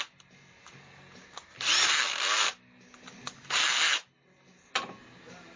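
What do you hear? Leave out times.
Handheld electric drill run in three short bursts, its pitch rising as it spins up each time, opening out the bolt hole in the welded steel lug of a bearing housing. A single sharp click follows a little after the last burst.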